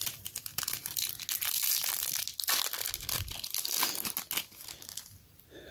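Foil wrapper of a Topps Chrome trading-card pack being torn open by hand and crinkled, a dense run of crackles lasting about five seconds, loudest around two seconds in.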